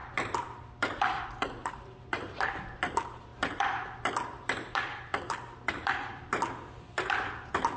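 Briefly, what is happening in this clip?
Table tennis rally.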